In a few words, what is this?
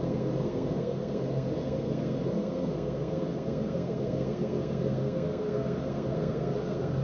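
drone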